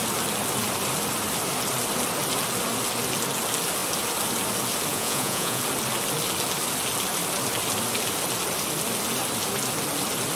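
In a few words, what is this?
rain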